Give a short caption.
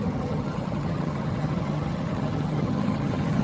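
Caterpillar C13 ACERT diesel engine of a 2009 NABI 40-SFW transit bus, heard from the rear seats while the bus is under way.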